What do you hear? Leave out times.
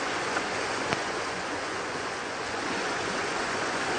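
Steady rushing of a river flowing close by.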